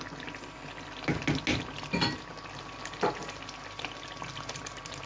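Silicone spatula stirring thick chicken curry in a clay cooking pot, with a handful of sharp knocks against the pot between about one and three seconds in.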